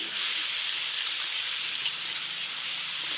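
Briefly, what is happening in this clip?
Ground garlic-and-spice paste sizzling in hot oil in a steel wok while being stirred with a metal spatula: a steady, loud frying hiss.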